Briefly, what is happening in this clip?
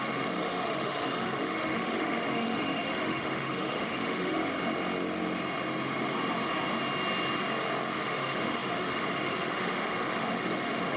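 Agusta A109 Grand twin-turbine helicopter running on the ground with its rotors turning: a steady turbine whine over the rotor and engine noise, unchanging in level.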